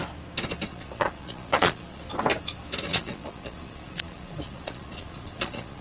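Irregular light clicks and taps of small parts being handled and refitted at the front dial of a B&K Precision E-200D RF signal generator, about a dozen separate clicks.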